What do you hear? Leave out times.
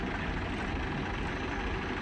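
Diesel tractor engines running with a steady, knocking idle.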